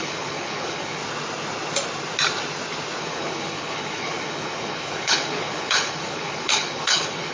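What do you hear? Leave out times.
A metal spoon clinking against dishes as jelly cubes are scooped off a plate and dropped into glass bowls. There are short sharp clicks.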